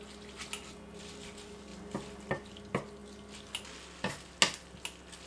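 Stir-frying in a pan: a faint sizzle of glass noodles, chicken and vegetables sautéing in a little liquid, with irregular clicks and taps of the stirring utensil against the pan.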